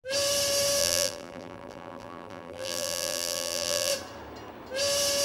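Train whistle sounding three blasts, the middle one the longest. Each is one steady pitch that slides up slightly as it starts, with a loud hiss along with the tone.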